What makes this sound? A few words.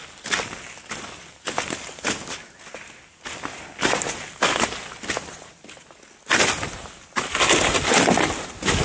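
footsteps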